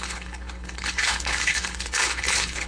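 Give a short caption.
Plastic shrink wrap being torn and peeled off a factory-sealed trading-card box: irregular crinkling and tearing rustles in bursts, with a couple of sharp clicks of the box being handled, over a steady low electrical hum.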